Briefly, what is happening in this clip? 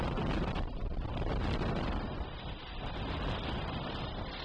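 Wind buffeting the camera microphone: a loud, unsteady low rumble.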